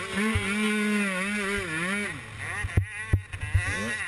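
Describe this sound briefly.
KTM 125 two-stroke motocross engine revving hard, its pitch climbing and dropping over and over with the throttle and gear changes, with a few brief cuts. Wind rushes over the microphone, and there are sharp knocks from the bike hitting bumps.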